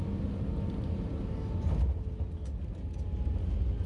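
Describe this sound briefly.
Airliner cabin noise beside the wing on short final: a steady rumble of airflow and jet engines, with an engine tone that sags slightly as thrust comes back.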